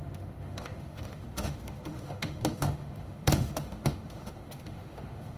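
Screwdriver tightening a terminal screw on a three-phase rotary cam switch, with a scattered series of light clicks and knocks from the screwdriver and the switch's plastic housing. The loudest knocks come about three and a half seconds in.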